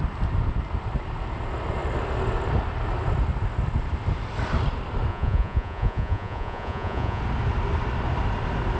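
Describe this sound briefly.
Wind buffeting the microphone of a camera carried on a bicycle during a downhill ride, with tyre noise on the concrete road.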